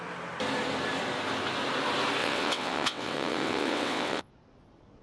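Cooking at a wok: a steady frying hiss with two sharp metal clinks, like a ladle on the wok, about two and a half seconds in. It cuts off suddenly about a second before the end, leaving faint street background noise.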